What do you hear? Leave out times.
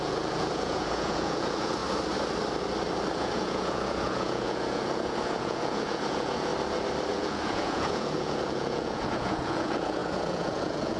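Rental go-kart engine running steadily under the driver, heard from on board the kart, its pitch wavering a little as the throttle changes through the corners, over a steady rush of noise.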